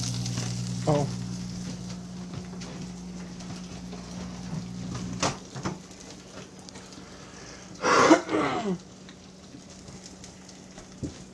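Eggs frying in bacon grease in a pan: a steady sizzle. A low steady hum stops with a click about halfway through, and a short burst of voice comes about eight seconds in.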